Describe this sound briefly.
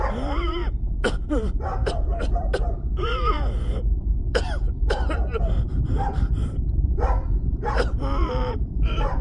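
Repeated short animal yelps and whines, rising and falling in pitch.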